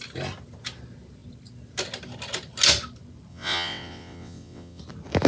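Scattered light clicks and knocks of a diecast model car being handled and set down on a wooden shelf, with one sharp click about three seconds in and a few knocks near the end.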